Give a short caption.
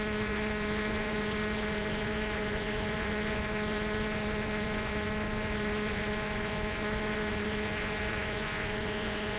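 Beaver airplane's motor and propeller running at a steady pitch, heard from a camera on board.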